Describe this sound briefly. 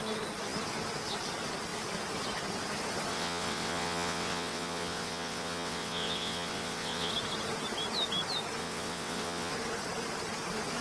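Nature ambience.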